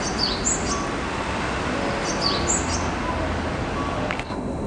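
A Tobu 10000-series electric train running into the platform with a steady rumble, under an identical high bird-like chirp that repeats about every two seconds, typical of a Japanese station's recorded birdsong guidance sound. A brief high squeal comes near the end.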